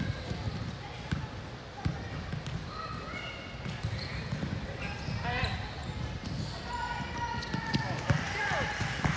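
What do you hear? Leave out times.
Indoor basketball game on a hardwood court: a ball bouncing, sneakers squeaking in a few short high-pitched chirps, and players and spectators calling out, all echoing in a large gym hall.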